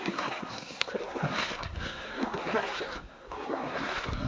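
Water sloshing and splashing in uneven strokes, with reeds swishing against clothing, from moving through a shallow reedy marsh. The sounds pause briefly a little before the end.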